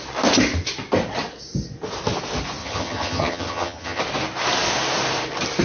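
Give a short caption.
Cardboard model box being handled and opened on a glass tabletop. Scattered taps and knocks as the box is shifted.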